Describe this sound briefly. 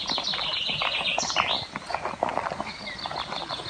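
A songbird singing two long, rapid trills, the first ending in a quick higher flourish, over footsteps on an asphalt road.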